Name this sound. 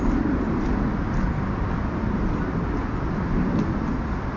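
road traffic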